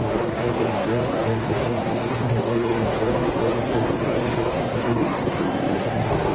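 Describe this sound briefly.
Paint booth machinery running with a steady, even hum, under the hiss of a gravity-feed spray gun spraying paint onto a car's rear bumper.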